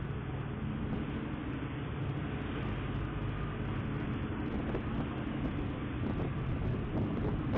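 Utility boat's engine running steadily under way: a loud, constant low drone with a rushing noise over it.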